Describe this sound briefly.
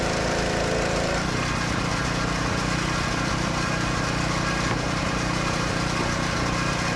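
An engine running steadily.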